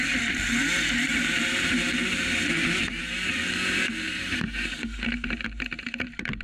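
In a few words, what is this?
chainsaw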